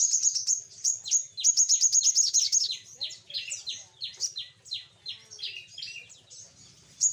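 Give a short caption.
Male olive-backed sunbird singing.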